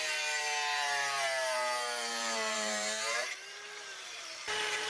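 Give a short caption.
Angle grinder cutting into the steel of the bonnet-latch panel, its whine dropping in pitch as the disc bites.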